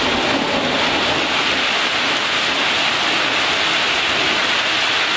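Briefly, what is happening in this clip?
Heavy rain pouring steadily in a thunderstorm.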